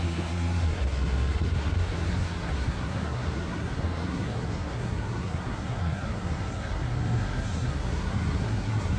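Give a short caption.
City street traffic.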